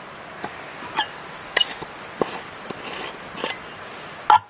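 Light metallic clinks and taps as the screw cap is worked off a small brass alcohol-stove burner and handled. One sharper, louder clink comes near the end.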